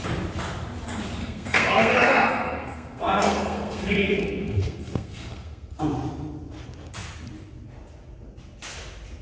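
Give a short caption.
Table tennis rallies: the ball clicking sharply off the paddles and the table in quick back-and-forth hits, with voices in the room between points.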